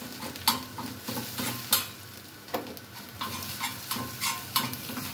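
Kitchen knife scraping and tapping on a flat iron tawa as scrambled egg is stirred and chopped, in irregular strokes that come more often in the second half, over the sizzle of the egg frying.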